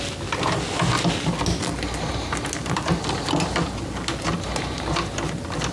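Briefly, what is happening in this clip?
Light, irregular clicks and rustles of insulated electrical wires being handled and twisted together by hand at a fluorescent light ballast.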